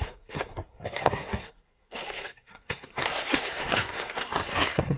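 Crumpled brown kraft packing paper rustling and crinkling as it is pulled out of a cardboard box, in irregular bursts with short pauses about two and three seconds in.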